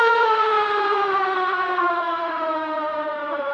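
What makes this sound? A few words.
siren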